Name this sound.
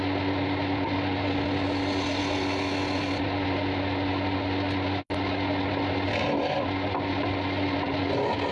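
wood lathe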